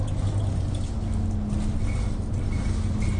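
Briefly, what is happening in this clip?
Interior noise of an Ikarus-bodied DAF single-deck bus under way: the diesel engine's steady low drone, with light rattling from the cabin fittings.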